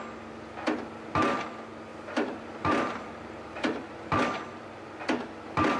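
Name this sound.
pile driver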